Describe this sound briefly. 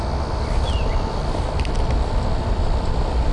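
Metal rod tamping dextrose–potassium nitrate–sulfur propellant down into a PVC-pipe rocket motor.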